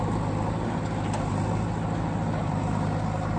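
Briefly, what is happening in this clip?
Steady engine idling sound with a constant low hum, played for a toy excavator as it is run along the floor, with a few light clicks.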